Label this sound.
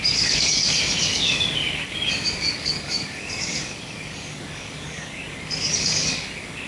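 songbird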